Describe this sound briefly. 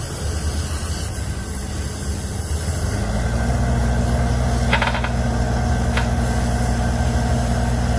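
Caterpillar 301.6 mini excavator's diesel engine running.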